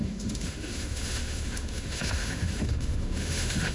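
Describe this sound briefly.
Car running, a steady low rumble heard from inside the cabin, with scattered rustles and soft knocks as a puppy shifts about in its cardboard box and is pushed back by hand.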